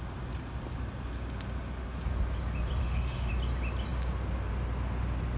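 Footsteps walking over grass and dry leaves, under a low steady rumble. A bird chirps a quick run of short notes about two and a half seconds in.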